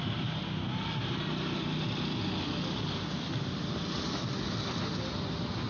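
Steady outdoor background noise: a low rumble with a high, even hiss over it, with no clear animal calls standing out.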